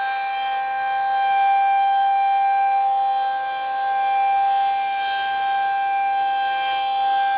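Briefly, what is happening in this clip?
Federal Signal 2001-SRNB electromechanical warning siren sounding its steady alert signal, one unwavering pitch with harmonics above it. The horn rotates, so the loudness swells and dips slightly.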